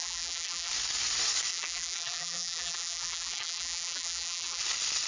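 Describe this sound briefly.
Beef sizzling on a hot tabletop grill: a steady crackling hiss with many small pops of fat.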